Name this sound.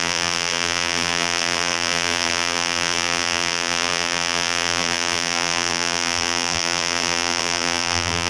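rain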